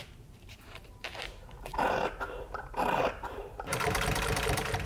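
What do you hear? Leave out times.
Scissors cutting through black upholstery material.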